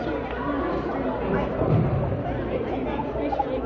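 Many students' voices chattering and overlapping, echoing in a large gymnasium, with a short thump about two seconds in.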